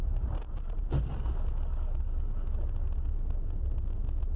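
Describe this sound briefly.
Car driving, heard from a dashboard camera inside the cabin: a steady low road and engine rumble.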